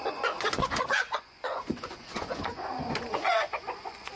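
Chickens clucking and calling as they settle to roost in the coop, with one louder wavering call about three and a half seconds in. A few short knocks and scuffs come about half a second to a second in.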